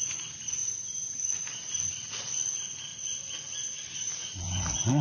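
Steady, high-pitched chorus of insects, a continuous shrill drone, with a person's short voiced utterance near the end.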